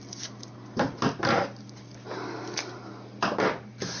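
Dry raffia straw rustling as it is gathered into bow loops by hand, with several sharp taps and knocks on a wooden tabletop, the loudest a quick double knock about three and a half seconds in.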